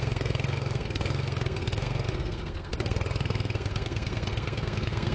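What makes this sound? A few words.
engine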